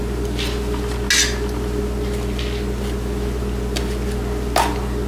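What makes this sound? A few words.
spatula on bowl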